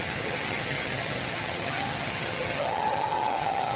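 Steady rush of fountain water jets splashing into a shallow wading pool, with a child's high-pitched call drawn out for about a second near the end.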